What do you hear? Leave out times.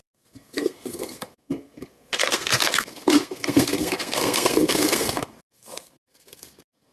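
Handling noises from kitchen containers and lids: a string of short clicks and taps.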